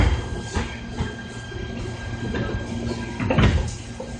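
Seoul Subway Line 5 electric train, with a Dawinsys IGBT VVVF inverter, running near a station stop. A steady rumble carries a thin steady whine, and several knocks and thuds come through, the loudest about three and a half seconds in.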